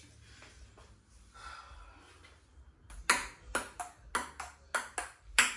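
Ping pong rally played on a coffee table: the ball clicking sharply off the paddles and tabletop in quick succession, about four hits a second, starting about two and a half seconds in after a low hum.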